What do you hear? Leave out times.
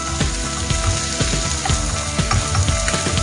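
Rolled omelet sizzling in a nonstick frying pan, with many small clicks and scrapes as a wooden spoon and a slotted spatula push it about and tap the pan.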